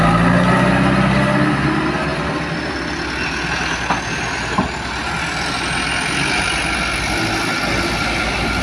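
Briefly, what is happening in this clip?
Loaded dump truck's diesel engine running as it pulls past.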